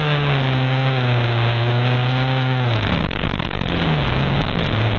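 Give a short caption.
Off-road bike engine running under load while riding over sand dunes, revving up and easing off several times.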